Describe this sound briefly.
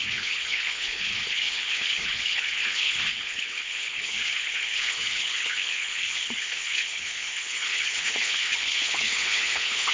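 Water pouring in thin streams from the rock over a slate mine adit entrance and splashing into the flooded floor below, a steady hiss of falling water.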